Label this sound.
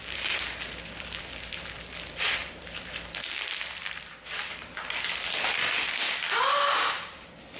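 crunchy slime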